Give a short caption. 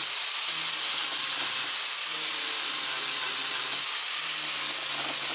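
Angle grinder running under load, its abrasive disc grinding wooden handle scales and the steel tang of a sword: a steady loud grinding hiss.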